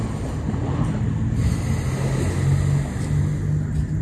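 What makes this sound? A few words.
breathing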